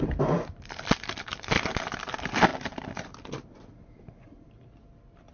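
Foil trading-card pack wrapper being torn open and crinkled by hand: a dense crackling crinkle for about three seconds that stops well before the end.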